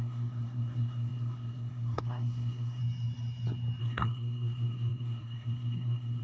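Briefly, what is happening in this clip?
Steady low hum of room machinery, with a faint steady high whine over it and a few faint clicks scattered through.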